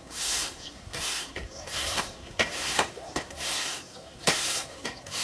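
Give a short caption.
Broom sweeping bare dirt and gravel.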